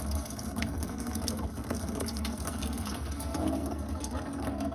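Hot cooking water pouring from a stainless steel saucepan through its strainer lid into a steel sink, a steady splashing rush with a low drumming. It tapers off near the end as the pot empties.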